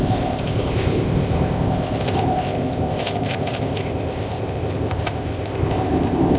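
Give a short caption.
Diesel engine of a Mercedes-Benz Citaro city bus running at low revs.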